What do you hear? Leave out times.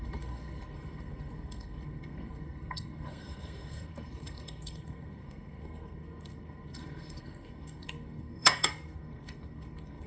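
Close-miked eating sounds: chewing and hands working biryani rice on a plate, over a steady low hum.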